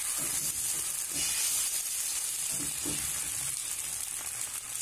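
Dosa batter sizzling on a hot tava as it is poured and spread with a ladle: a steady, high hiss.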